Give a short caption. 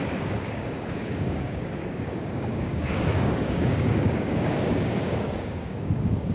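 Sea surf breaking and washing up the sand, swelling and easing in several surges, with wind buffeting the microphone.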